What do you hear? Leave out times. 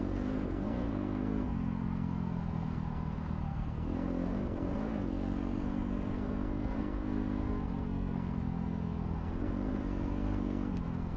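Dirt bike engine running hard as it is ridden, its pitch repeatedly rising and falling with the throttle and gear changes.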